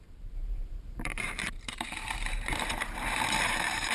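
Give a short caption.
Bursts of rustling, scraping noise from an RC scale truck towing a boat trailer through reeds and mud at the water's edge, heard close up from on board, with quieter stretches between.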